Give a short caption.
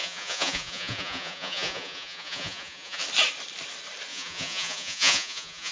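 Packaging being handled as a part is unwrapped from a white protective bag: irregular rustling and crinkling with a few sharper crackles.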